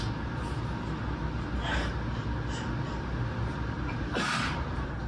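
A woman sneezing while sick: a fit of short, sharp sneezes, a fainter one about one and a half seconds in and the loudest near the end.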